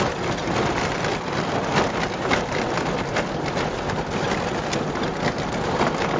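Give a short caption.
Vehicle driving fast on a rough, corrugated dirt track: steady road and engine noise with constant small rattles and knocks from the bumpy ride.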